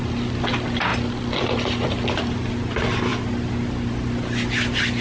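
A person drinking from a plastic water bottle: a few soft gulps and clicks, then a light knock about three seconds in as the bottle goes down on the desk, over a steady low hum.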